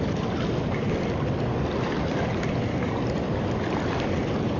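River water running and lapping over the rocks at the shoreline, a steady wash with small splashy ticks through it.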